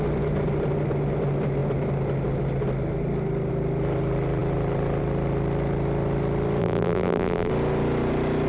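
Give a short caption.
Stock car's V8 engine at racing speed, heard loud from inside the car.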